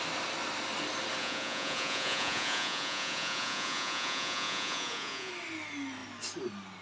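Arnica Hydra Rain Plus washing vacuum cleaner with water filter running steadily with its nozzle on a carpet, then winding down with a falling whine about five seconds in as the level drops. A click comes about six seconds in.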